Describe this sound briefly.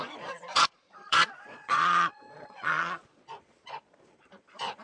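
Domestic geese honking repeatedly in short calls.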